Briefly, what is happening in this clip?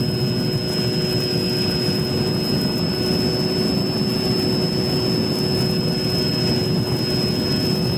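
Sunnysky 2216 1250 KV brushless electric motor spinning an APC 9x6 propeller on a Mini Talon RC plane in flight, holding steady throttle: a constant high whine over dense rushing wind noise.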